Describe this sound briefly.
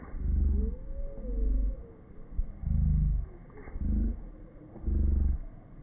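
Wind buffeting the phone's microphone.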